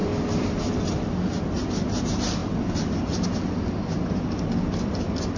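Paintbrush with very little dark paint on it, brushed and dabbed along the edge of an MDF board while dry-brushing its border: a run of short, irregular scratchy strokes.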